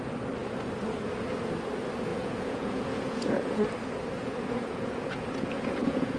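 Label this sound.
honeybees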